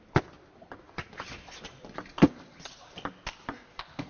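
Table tennis rally: the celluloid-type ball clicking off the bats and the table in an irregular run of sharp hits, the loudest about half a second in and about two and a half seconds in.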